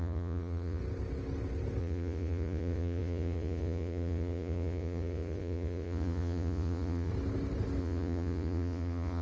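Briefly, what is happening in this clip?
Pro-Drive mud motor pushing the flat-bottom boat across open water at steady running speed.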